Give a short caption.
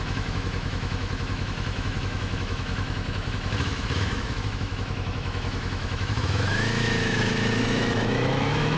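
Kawasaki 400 naked bike's parallel-twin engine accelerating.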